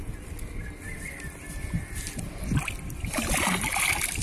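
Soft rustling and small knocks of a cast net being untangled by hand, then a stick thrown into a pond lands with a splash about three and a half seconds in.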